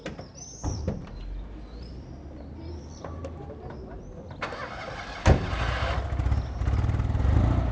Nevers, rue des Ardilliers, the bells after the Mass.
Minidisc recording from 1999.